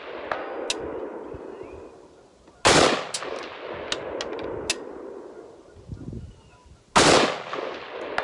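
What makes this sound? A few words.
rifle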